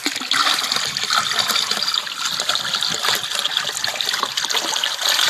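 Water pouring from a plastic bucket into a pond, a steady splashing trickle with bubbling at the surface, starting about a third of a second in; small creek chubs are being tipped out with the water.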